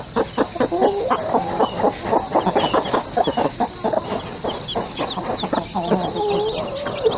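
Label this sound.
chicken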